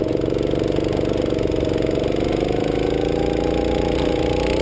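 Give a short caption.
Go-kart engine running hard, its pitch rising and falling as the throttle opens and closes through the corners.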